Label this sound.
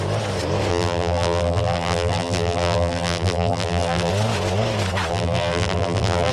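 brush cutter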